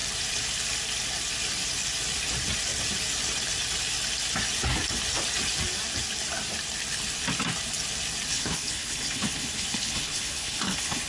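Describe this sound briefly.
Tofu chunks frying slowly in a nonstick pan: a steady sizzle as the tofu gives off its water.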